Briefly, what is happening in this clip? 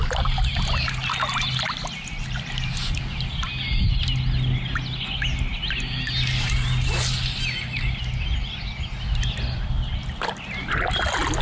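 Light water splashes and sloshing beside a kayak as a hooked redear sunfish is played on a fly rod, over a steady low hum.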